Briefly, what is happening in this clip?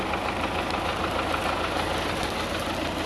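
An engine running steadily at an even idle.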